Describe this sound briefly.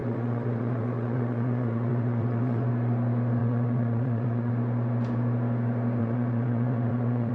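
Metal lathe running with a steady hum.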